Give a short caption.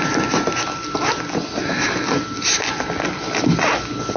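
Beagle puppies suckling at their mother: soft, wet sucking and smacking clicks at an irregular pace.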